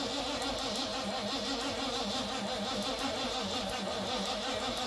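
Late-1970s Mercury Monarch engine being cranked over by its starter in a steady, even rhythm without firing, after sitting 20 years. The fuel line is disconnected into a container to test whether the fuel pump pumps.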